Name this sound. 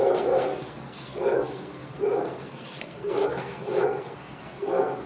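dog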